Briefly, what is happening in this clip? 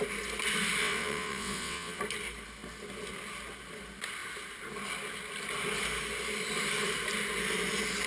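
Ice hockey play close to the net: skate blades scraping and swishing on the ice as a steady hiss, with several sharp clacks of sticks and puck scattered through it.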